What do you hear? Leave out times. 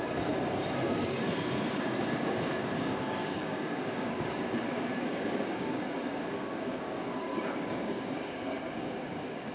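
Passenger train coaches rolling past close by on the track, with steady wheel-on-rail noise and brief high wheel squeals now and then.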